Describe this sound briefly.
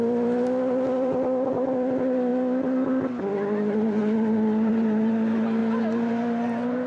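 Rally car engines at full throttle on a gravel stage, the engine note climbing and stepping down with each gear change.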